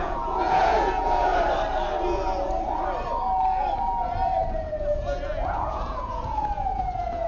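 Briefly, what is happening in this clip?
Police vehicle siren wailing.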